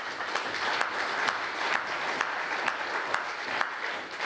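Audience applauding: dense, steady clapping that breaks out suddenly and holds at an even level.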